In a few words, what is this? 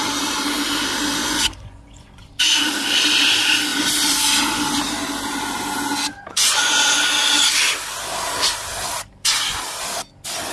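spray gun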